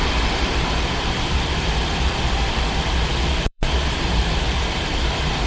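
Steady loud static-like noise, an even hiss over a heavy low rumble, that drops out to silence for a split second just before three and a half seconds in.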